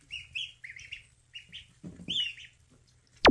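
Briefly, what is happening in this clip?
Young ducks peeping: short, faint, high chirps, several sliding downward, in quick clusters throughout.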